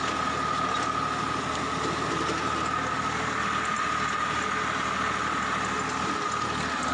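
Tractor engine running steadily as it pulls a bed planter through the field while sowing, with a steady high whine over the engine noise.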